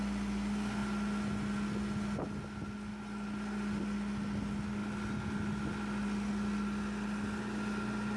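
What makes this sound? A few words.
backhoe engine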